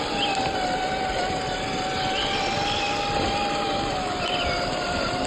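Electric drive of an RC rock crawler running slowly: a steady motor and gear whine over low rumbling noise, its pitch rising a little near the end as the throttle comes up.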